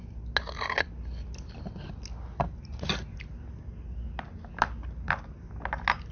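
Dry edible clay crunching and clicking, being chewed and handled: a short cluster of sharp crunches about half a second in, then scattered single clicks.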